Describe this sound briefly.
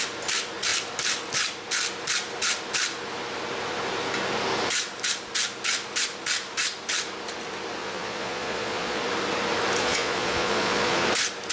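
Handheld steel wire brush scrubbed back and forth over a hot twisted steel bar held in tongs, brushing off forge scale.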